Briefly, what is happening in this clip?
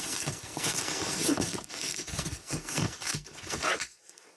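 Packaging being pulled apart.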